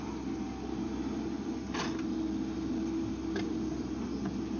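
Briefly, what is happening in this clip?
Mini excavator's diesel engine running steadily as it digs a ditch in soil, with scattered sharp knocks and clanks from the bucket and boom at work.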